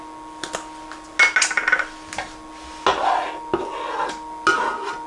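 A spatula scraping and stirring in a frying pan, with several knocks of the utensil against the pan, the louder ones about two and a half and four and a half seconds in.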